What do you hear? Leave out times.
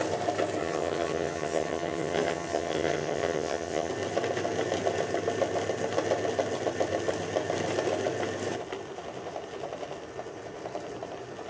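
Meat grinder motor running steadily while it grinds candy-coated chocolates fed into its hopper.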